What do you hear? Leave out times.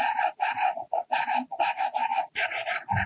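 Stylus drawing on an iPad Pro's glass screen.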